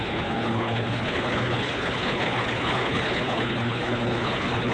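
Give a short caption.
Wind rushing over a wing-mounted camera's microphone, mixed with the whine of a Tech One Extra 330 model plane's electric motor and propeller, its pitch shifting with throttle.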